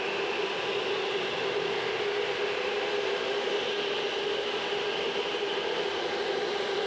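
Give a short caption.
Electric go-karts running on an indoor concrete track: a steady hum under higher motor whines that rise and fall as karts accelerate and pass.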